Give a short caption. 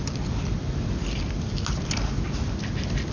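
Fingers plucking fresh mint leaves off their stems over a paper towel: faint small snaps and rustles.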